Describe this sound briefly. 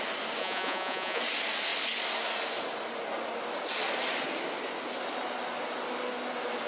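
A cutting torch hissing steadily as it cuts through a machine's metal during its dismantling, with a faint on-and-off hum and a few brief louder hisses.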